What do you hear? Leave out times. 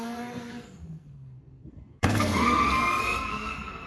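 Drift car engine revving hard, its pitch swinging up and down again and again, with tyres squealing.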